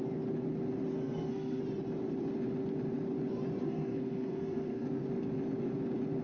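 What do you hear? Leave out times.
Steady noise of an airliner in flight, heard inside the cabin: the constant sound of air and engines at altitude.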